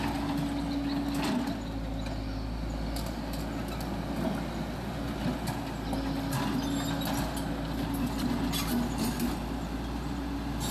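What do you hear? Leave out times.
Caterpillar excavator's diesel engine running steadily, with scattered knocks and clanks as the bucket works at broken fence concrete.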